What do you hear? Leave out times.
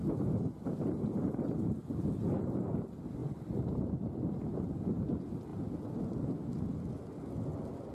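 Wind buffeting the camera's microphone.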